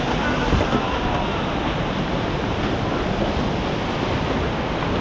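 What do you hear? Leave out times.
Whitewater rapids rushing: a steady, unbroken noise of churning river water close to the microphone.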